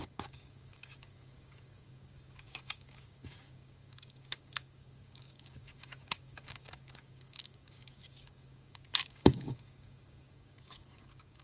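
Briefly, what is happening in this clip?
LEGO Technic beams and pins clicking and rattling as they are handled and fitted together: irregular sharp plastic clicks, some single and some in quick clusters, over a faint steady low hum.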